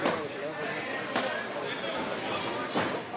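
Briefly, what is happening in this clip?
Spectators calling out and shouting.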